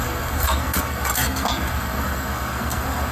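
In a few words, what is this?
chainsaw parts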